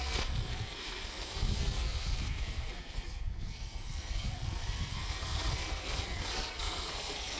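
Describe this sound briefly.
Radio-controlled off-road truck running laps on a dirt track.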